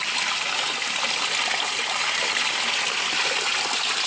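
Koi pond fountain running, its water splashing and trickling steadily onto the pond surface.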